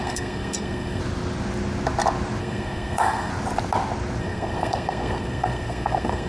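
Light metallic clicks and taps of a 5 mm Allen key turning a bolt loose under a bike rack's front wheel tray. Two sharper clicks come about three and three and a half seconds in, with a few softer ones after.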